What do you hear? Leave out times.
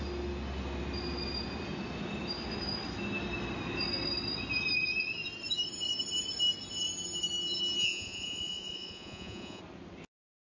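Metrolink commuter train's bilevel coaches rolling past with a low rumble.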